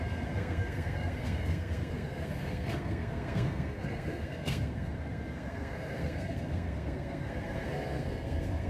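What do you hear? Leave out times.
Freight train of container wagons rolling past, a steady heavy rumble of wheels on rail.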